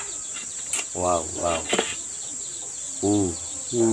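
Steady high-pitched insect drone, with three short, low voiced sounds and a couple of sharp clicks over it.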